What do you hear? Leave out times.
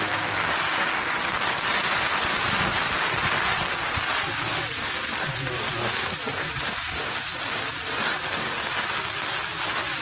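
A Kamui Gold/Silver Japanese sparkler burning, with a steady fizzing hiss of spitting sparks and a few sharper crackles.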